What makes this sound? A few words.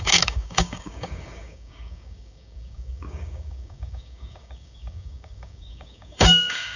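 air rifle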